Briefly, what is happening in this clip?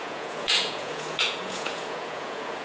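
Knife and fork carving a smoke-roasted duck on a wooden cutting board, the cutlery clicking sharply against the board and each other.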